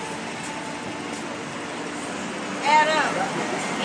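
Street traffic noise with a steady low hum. About three seconds in, a brief loud shouted voice breaks in.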